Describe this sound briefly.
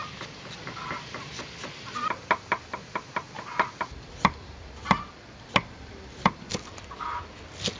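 A kitchen knife chops vegetables on a thick wooden chopping block.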